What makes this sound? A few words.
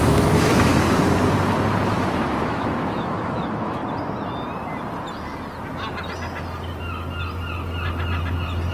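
bird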